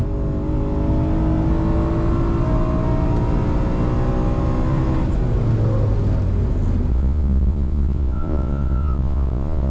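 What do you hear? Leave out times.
BMW race car engine heard from inside the cabin on a track lap, revving up and dropping back again and again as the driver shifts through the gears, over steady road noise.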